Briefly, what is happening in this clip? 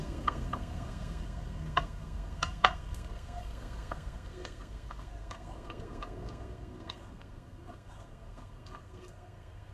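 Scattered sharp metallic clicks and ticks of a screwdriver turning out small screws from the amplifier board's output transistor mounts on a speaker's metal chassis.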